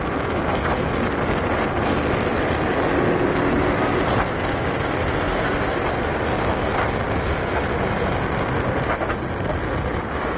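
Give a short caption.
Steady wind rushing over the microphone, mixed with the running of a Honda scooter's small engine and tyre noise, cruising at a steady low speed.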